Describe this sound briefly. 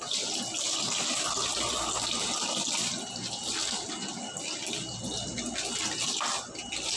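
Kitchen tap running into a sink.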